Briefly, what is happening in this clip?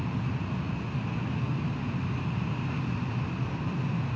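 Steady outdoor background noise at the nest-cam microphone: a low, even rumble with a faint hiss above it, unchanging throughout, with no calls or distinct events.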